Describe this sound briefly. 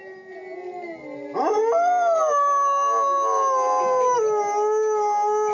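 A pack of wolves howling in chorus from a recording, several overlapping howls at different pitches.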